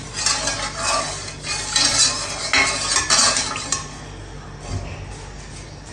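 A spatula stirring and scraping milk in a metal saucepan, a run of short strokes against the pan that stops about three and a half seconds in.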